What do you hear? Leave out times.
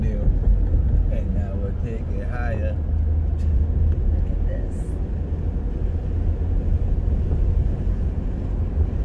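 Steady low rumble of road and engine noise heard inside a moving car's cabin.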